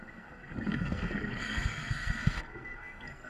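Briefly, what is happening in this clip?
Underwater scuba breathing.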